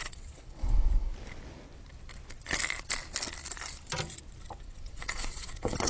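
Light clicks and rattles of fishing tackle as a freshly caught speckled trout is landed and handled on a boat, with a low rumble about a second in and a sharp knock about six seconds in.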